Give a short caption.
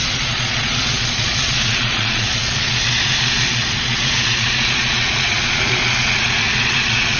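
Pressure washer running steadily, its high-pressure spray jet hissing as it blasts dirt off a brick wall, over the constant hum of the machine.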